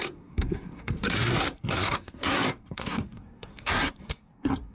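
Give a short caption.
Packing tape being pulled off a roll and pressed down to seal a shipping box.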